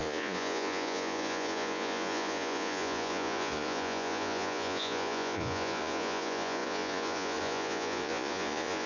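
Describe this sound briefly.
Eggplant curry sizzling and simmering in a pan while a wooden spatula stirs it, with a few sharp knocks of the spatula against the pan.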